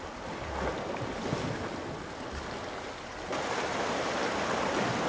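Sea waves washing against a rocky shore: a steady rushing noise that gets louder about three seconds in.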